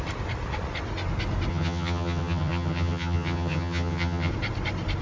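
Dog panting rapidly and steadily close by, about four pants a second, over the low rumble of the car.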